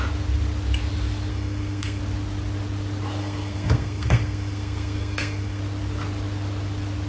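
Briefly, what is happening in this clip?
Light, sharp clicks and taps of small plastic lab tubes and a plastic pipette being handled over a plastic tube rack, several scattered clicks over a faint steady hum.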